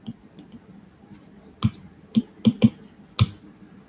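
Stylus tapping on a tablet's glass screen: five short, sharp clicks between about two and three and a half seconds in, with a few fainter ticks before them.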